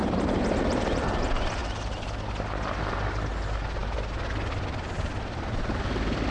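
Mil Mi-24 Hind attack helicopter flying past, its main rotor and twin turboshaft engines running. It is loudest at the start and fades over the first couple of seconds, then holds steady as the helicopter banks away.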